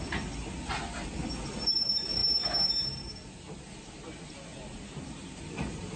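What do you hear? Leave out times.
BR Standard Class 2MT steam locomotive moving slowly, with a low rumble of wheels and motion.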